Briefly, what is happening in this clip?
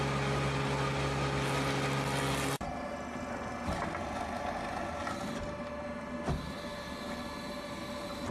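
Woodworking machinery running in a wood shop: a steady mechanical hum with scattered clicks and knocks of wood.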